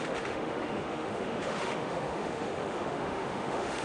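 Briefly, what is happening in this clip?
Steady rushing noise of a large Evergreen S-type container ship passing close by, its wash and machinery blending with wind and water into an even roar, with a few faint ticks.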